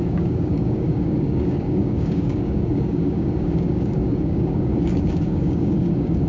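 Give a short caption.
Steady low rumble and hum of airliner cabin noise while the plane sits on the ground, with a few faint clicks now and then.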